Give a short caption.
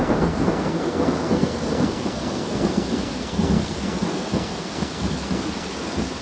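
Steady rain falling.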